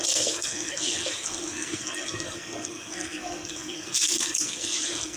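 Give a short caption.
Spiced stock boiling in an aluminium pot on a gas stove, bubbling with a steady hiss, with a few brief louder splashes as rice is tipped into it.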